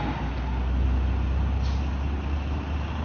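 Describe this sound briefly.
Heavy diesel trucks driving past one after another, engines pulling away and changing pitch as they accelerate.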